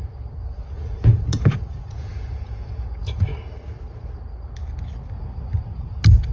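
Pliers gripping and pulling a stainless steel exhaust-wrap tie tight around a header-wrapped exhaust pipe: a few sharp metallic clicks about one and a half seconds in, small clicks after, and one louder click near the end.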